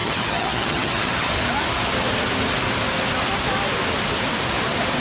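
Steady rush of water spilling over the edges of a stepped stone water wall. Faint voices of people chatter in the background.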